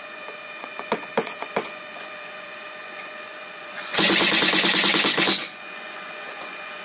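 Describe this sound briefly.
Forging a hot steel blade: a few ringing hammer blows on the anvil.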